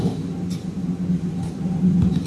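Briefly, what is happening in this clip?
A metal spoon stirring a raw egg into flour in a bowl, with faint scrapes and a few light clinks against the bowl.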